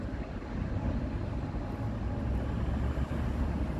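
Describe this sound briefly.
Steady rumble of city street traffic, with no single vehicle standing out.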